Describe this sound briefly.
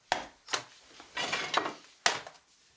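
A series of about ten sharp, irregular knocks and clicks of a light wooden frame being handled and set down on a wooden desk.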